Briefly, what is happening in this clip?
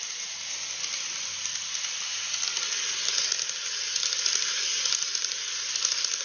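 Model electric trains running on track, a steady hiss of wheels and motors rolling along the rails.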